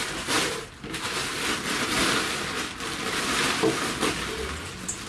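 Clear plastic packaging bag crinkling and rustling steadily as it is handled, with a bundle of wiring inside.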